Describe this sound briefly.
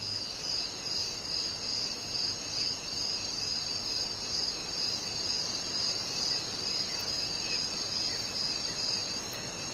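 Night-time chorus of crickets trilling steadily, high-pitched, with a fine pulsing.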